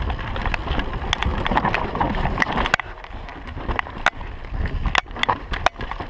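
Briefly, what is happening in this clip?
2015 Giant Reign Advanced mountain bike descending a dirt singletrack: a steady noisy rumble of tyres on the trail, cut through all along by frequent sharp clicks.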